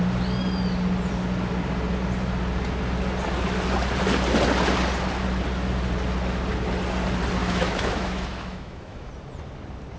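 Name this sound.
motorboat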